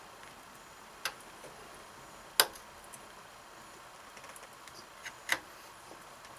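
Four sharp metal clicks from the armorer's wrench and torque wrench shifting on an AR-15 barrel nut as it is turned to line up its holes. The loudest comes a little over one and a half seconds in, and two fall close together near the end.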